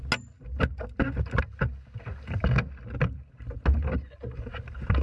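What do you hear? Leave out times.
A low steady hum.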